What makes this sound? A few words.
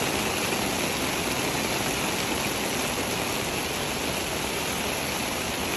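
floodwater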